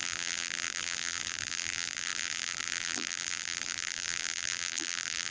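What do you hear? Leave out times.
Steady rain falling on a wet street, an even hiss throughout, with a few faint ticks.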